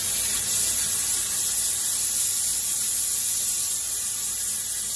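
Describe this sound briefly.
Plasma cutter cutting through the steel frame of a shed, a steady loud hiss from the arc and its air jet.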